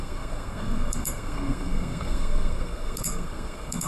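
Computer mouse button clicks, faint over near-silent room tone: a quick double click about a second in, another a little after three seconds, and a single click near the end.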